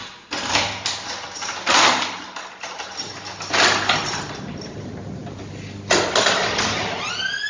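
A key being worked in a wooden front door's lock: a series of sharp metallic clicks and knocks as the lock is turned and the door unlatched. Near the end a cat meows, one long call rising and then falling.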